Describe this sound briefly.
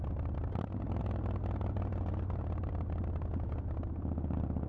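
Harley-Davidson Forty-Eight's air-cooled 1200 cc V-twin running through a Vance & Hines aftermarket exhaust under way.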